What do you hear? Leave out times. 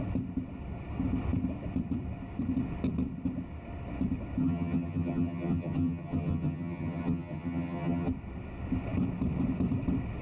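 Keio Line electric commuter train running, heard from inside the carriage.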